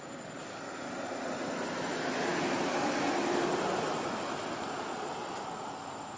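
A vehicle passing by: its engine noise swells to a peak about three seconds in, then fades away.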